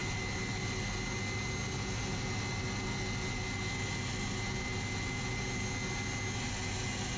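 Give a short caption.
Steady cabin noise of a Kamov Ka-226 helicopter, its twin turboshaft engines and coaxial rotors running: a deep rumble under a steady high turbine whine.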